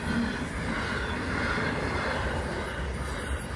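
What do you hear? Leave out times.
Aurizon freight train of double-stacked container wagons rolling steadily past at speed, with a continuous steady noise of wheels running on the rails.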